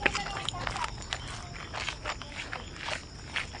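Footsteps of people walking on a concrete path, a few irregular light steps over low handling rumble.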